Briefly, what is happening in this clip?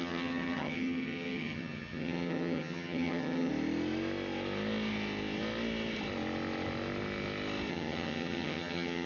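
Honda CRF300L's single-cylinder four-stroke engine running under way, its note rising and falling with the throttle, over a steady rush of wind and road noise.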